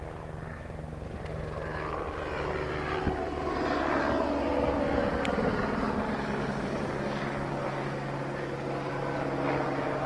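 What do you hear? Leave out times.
Helicopter passing overhead.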